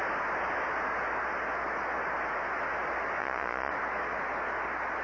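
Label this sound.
audience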